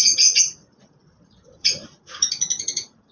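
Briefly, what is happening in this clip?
Lovebirds giving rapid, high-pitched chattering calls in short bursts.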